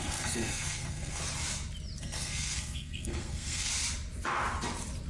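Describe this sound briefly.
Baby African elephant handling and feeding on a leafy branch: short bursts of rustling and hissing.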